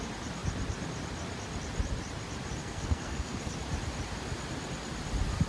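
Wind buffeting a phone microphone outdoors: a steady hiss with a fluttering low rumble that gets stronger near the end. A faint high-pitched chirp repeats about four times a second underneath.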